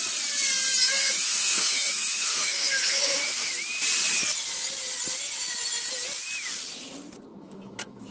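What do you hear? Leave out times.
Angle grinder with a thin cut-off disc cutting through flat steel bar stock: it starts suddenly, a loud hiss of the cut over a motor whine whose pitch dips again and again as the disc bites under load.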